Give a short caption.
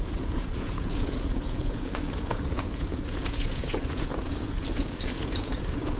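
Alpinestars AlMega DX rigid mountain bike ridden along a dirt trail covered in leaves: tyres rolling over the ground with a steady rumble and many small rattles and knocks from the bike over the bumps.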